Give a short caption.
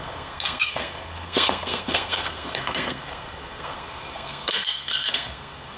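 Small metal parts and hand tools clinking and knocking irregularly against a cast-iron bearing base and wooden bench as clamps and washers are taken off a freshly poured babbitt main bearing.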